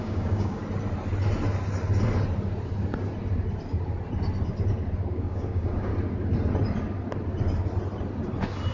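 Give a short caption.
Inside a moving bus: the engine's steady low drone with road noise from the tyres, heard through the cabin.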